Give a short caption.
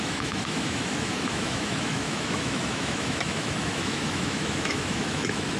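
Steady rush of flowing river water.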